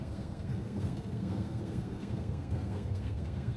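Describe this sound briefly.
Toronto Line 1 subway train (a Toronto Rocket) running between stations, heard from inside the car: a steady low rumble of the train in motion.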